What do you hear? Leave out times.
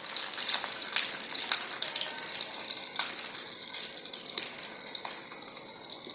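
Koftas deep-frying in hot oil in a karahi: a steady, dense sizzle and crackle of bubbling oil around the frying balls.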